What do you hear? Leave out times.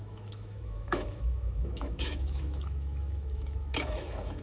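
A metal spoon stirring and scraping cooked mutton and its liquid through masala in a cooking pot: wet, sloshing sounds with several sharp knocks against the pot, over a steady low rumble.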